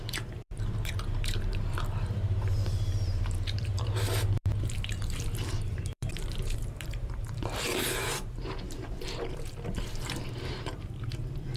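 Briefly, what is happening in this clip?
Close-miked eating sounds: wet chewing and lip smacks, with fingers squishing and mixing oily mutton fat curry into rice, as many short wet clicks over a steady low hum.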